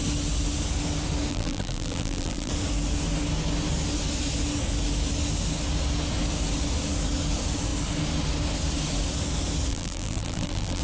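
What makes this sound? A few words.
spray gun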